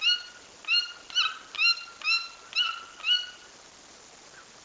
Hato Corozal, Casanare, Colombia - Tucan
17 April, 08:00